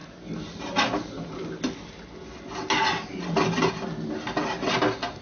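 Spatula scraping and clacking against a frying pan as bread cubes roasting in ghee are stirred and tossed: about half a dozen separate strokes, irregularly spaced.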